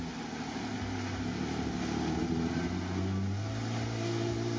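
A 4x4 SUV's engine running under heavy load as it churns through a mud-filled pit, with mud and water spraying from the wheels. The revs rise about three and a half seconds in as it climbs out.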